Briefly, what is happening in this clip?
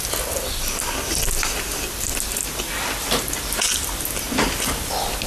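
Close-miked chewing of handfuls of mutton biryani eaten by hand.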